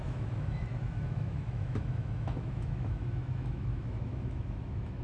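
Steady low hum and rumble of a passenger train, heard from inside the carriage, with a couple of light clicks about two seconds in.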